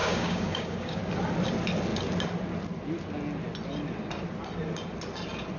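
Chopped garlic sizzling in oil in an aluminium frying pan, stirred with a metal spoon that scrapes and clicks against the pan again and again.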